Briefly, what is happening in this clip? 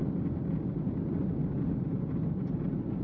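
Steady cabin noise of an Airbus A321neo in flight: a low, even rumble of the jet engines and airflow heard from a window seat over the wing.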